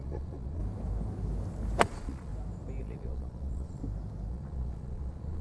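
A golf club strikes a ball on a full swing: one sharp crack about one and a half seconds in, the loudest thing heard.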